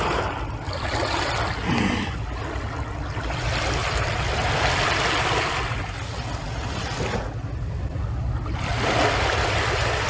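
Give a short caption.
Small waves washing onto a sandy shore.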